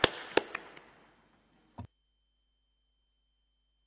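Scattered audience applause, single claps thinning out and dying away over the first second or so, then one short thump about two seconds in.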